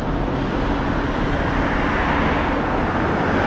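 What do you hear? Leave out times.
Car driving on city streets: steady road and engine noise with a low hum underneath, swelling and fading several times as other vehicles pass.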